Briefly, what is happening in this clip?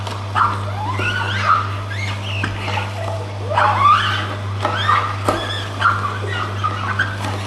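Oscar DA1000 horizontal single-auger slow juicer crushing apple pieces. A steady low motor hum runs under irregular short squeaks and chirps, the sound of apple skin being squeezed in the juicing chamber, which is normal for this juicer.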